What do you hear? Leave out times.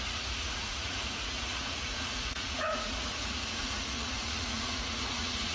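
Steam locomotive approaching in the distance: a steady hiss over a low rumble.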